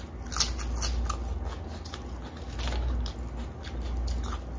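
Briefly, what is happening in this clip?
Close-up eating sounds: chewing mouthfuls of mutton curry and rice, with fingers mixing rice and curry on a brass plate.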